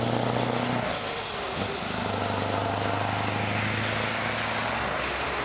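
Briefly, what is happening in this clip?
Scania 164L 480's V8 diesel engine pulling as the truck drives past.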